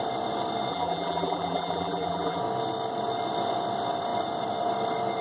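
Tote mixer running steadily with a constant whine over an even mechanical hum, its shaft stirring oil into thick orange juice concentrate.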